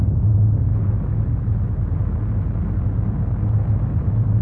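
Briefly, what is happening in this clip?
Outdoor ambience recorded through an apartment window and filtered in real time: a steady low rumble with a dull hiss above it and no distinct events.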